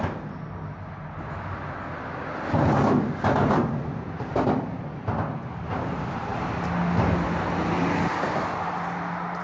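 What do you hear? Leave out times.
Cars and trucks crossing a bridge deck expansion joint, heard from beneath the deck.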